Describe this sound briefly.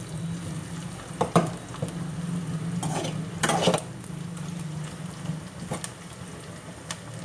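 Sliced onions sizzling in hot oil in a kadhai, with a metal perforated ladle scraping and stirring them in irregular strokes over the steady sizzle.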